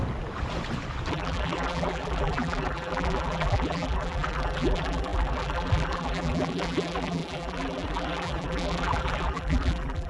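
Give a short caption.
Wind buffeting the microphone over water rushing and splashing along the hull of a paddled Kanuski outrigger-surfski hybrid, in uneven surges.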